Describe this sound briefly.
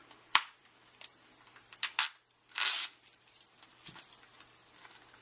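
A plastic Blu-ray case being handled as its sealing strip is peeled off: scattered clicks and short crinkly rustles.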